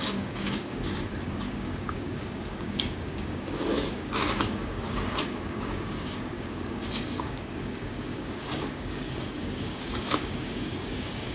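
Close-up eating sounds of a person eating crawfish tails by hand: irregular short smacks from lips and fingers, with chewing in between.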